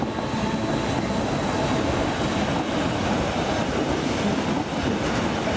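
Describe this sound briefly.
Rhaetian Railway ABe 8/12 Allegra electric multiple unit hauling passenger coaches round a tight curve, its wheels squealing in several high, steady tones as it approaches and grows louder.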